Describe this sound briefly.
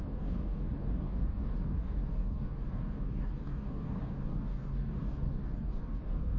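Steady road and engine rumble of a moving car, heard from inside the cabin, with faint scattered ticks over it.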